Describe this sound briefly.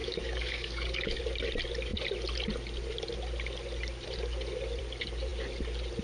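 Pool water heard underwater.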